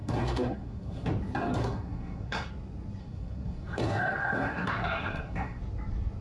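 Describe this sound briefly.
A rooster crowing.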